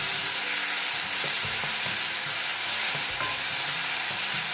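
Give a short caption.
Chopped onion and tomato sizzling steadily in hot oil in a nonstick pan while a wooden spoon stirs them, with a few light knocks of the spoon against the pan. The tomatoes are being sautéed until they soften and break down.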